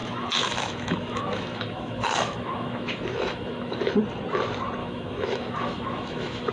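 Crispy battered fried kangkong (water spinach) leaves crunching as they are bitten and chewed: two loud crunches about half a second and one and a half seconds in, then steady crunchy chewing at about two chews a second.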